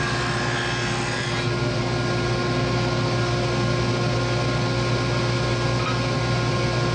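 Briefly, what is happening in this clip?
Table saw with a ripping blade running steadily, making shallow grooves along wooden track stock.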